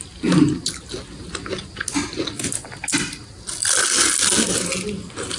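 Biting into a deep-fried dynamite lumpia, a chili pepper wrapped in a spring-roll wrapper: the crisp wrapper gives a loud crunch lasting nearly a second, about three and a half seconds in. Before it there are quieter chewing and mouth sounds.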